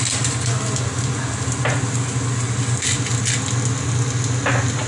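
Sliced onions sizzling in a small nonstick frying pan over a gas flame: a steady hiss with scattered small crackles and a couple of brief pops, over a steady low hum.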